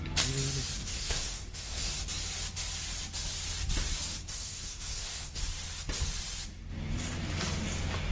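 Airmix (air-assisted airless) spray gun fed by a Binks Raptor Max 4.32 pump, spraying paint: a loud hiss in bursts with short breaks as the trigger is pulled and released, and a longer break about three-quarters of the way through. A steady low hum runs underneath.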